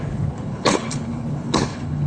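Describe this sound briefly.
A TOPS Bushcrafter Kukuri 7 kukri with a 1095 carbon-steel blade chopping into a wooden stump against the grain.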